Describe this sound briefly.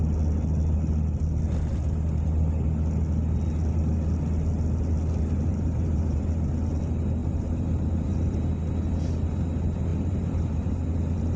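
Steady low drone of a car driving at road speed, heard from inside the cabin: engine and tyre noise with no change in pace, and a few faint ticks.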